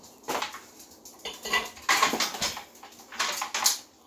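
Hard metal parts clinking and rattling as they are handled, in several short clattery bursts.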